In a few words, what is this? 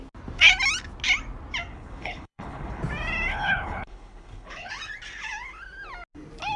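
cat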